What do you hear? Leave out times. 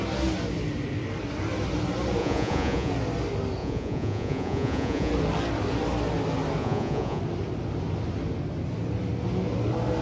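A field of dirt-track modified race cars running at speed, their V8 engines revving up and down as cars pass close by one after another, the engine note rising and falling with each pass.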